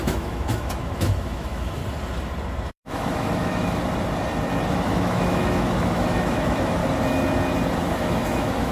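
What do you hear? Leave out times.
Hyundai Trago 380 heavy truck's six-cylinder diesel engine running with its repaired turbocharger: a low steady rumble with scattered irregular clicks. After a cut, heavy trucks run steadily in a yard.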